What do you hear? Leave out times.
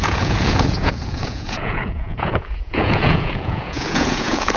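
Wind buffeting a GoPro's microphone and a snowboard scraping over packed snow while riding down a slope, a loud, steady rumble.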